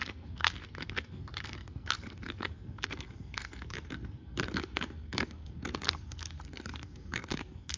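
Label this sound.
drill team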